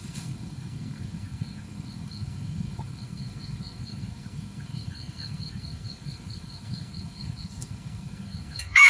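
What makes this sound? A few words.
rooster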